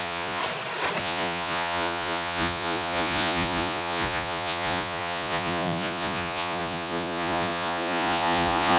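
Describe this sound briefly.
Prewar Lionel 616 Flying Yankee O gauge tinplate train running on the track, its motor and wheels whirring with rapid clicks from the rails.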